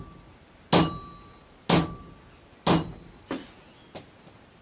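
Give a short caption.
Hammer blows striking a steel punch set on a red-hot axe-head blank on an anvil, each blow a sharp metallic clang with a short ring.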